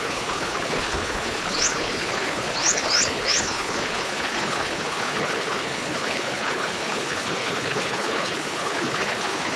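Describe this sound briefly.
Stream flowing steadily, an even water noise.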